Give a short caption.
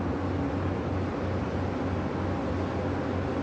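Air compressor running steadily, a low pulsing hum under a broad hiss.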